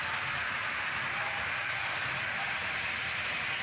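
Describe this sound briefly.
HO scale model trains running on track: a steady rolling rattle of small wheels on the rails, with a faint motor hum that wavers in pitch.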